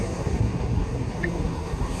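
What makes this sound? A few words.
train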